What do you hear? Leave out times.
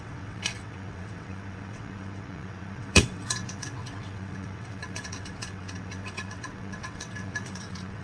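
Light clicks and clinks of a metal carabiner and the stainless-steel Aquaflask bottle being handled while accessories are fitted, scattered irregularly.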